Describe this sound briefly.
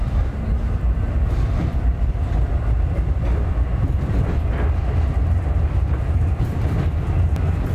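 Tram running along an interurban line, heard from the front of the car: a steady low rumble with occasional sharp knocks from the track, which is in poor condition.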